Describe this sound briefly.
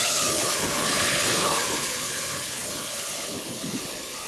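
Griffin 250 racing quadcopter's brushless motors and propellers whining in flight.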